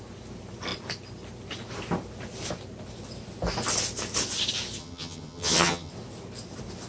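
Fabric seat-cushion cover rustling and being pulled over a honeycomb gel cushion, with scattered soft handling knocks; the loudest comes about five and a half seconds in.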